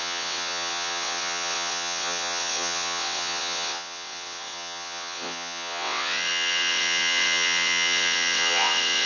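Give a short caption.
Bridgeport Torq-Cut TC4G CNC vertical machining centre homing its axes to find its reference points, with a steady mechanical hiss.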